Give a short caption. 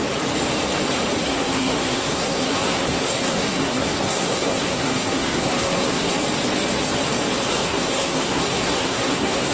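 High-voltage arcing across the inside of an LG plasma display panel, fed about 2 kV from two stacked microwave-oven transformers, with the hum of the transformers: a steady, even buzz and crackle.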